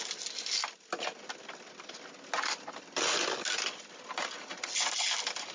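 Irregular crinkling and rustling of a bag of clay pebbles being handled and scooped from, with scattered rattles of the pebbles. It comes in short bursts with quiet gaps between them.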